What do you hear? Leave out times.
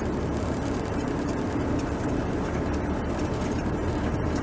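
A car being driven: steady engine and road noise.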